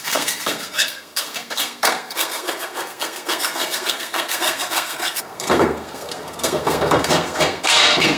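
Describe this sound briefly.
Claw hammer striking a wide chisel and the wooden stop bead of an old double-hung window, prying the bead loose and backing its nails out. Several bursts of quick hammer blows come in turn with quieter spells.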